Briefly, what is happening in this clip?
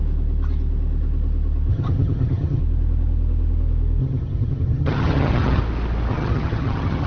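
A tour boat's engine running with a steady low hum.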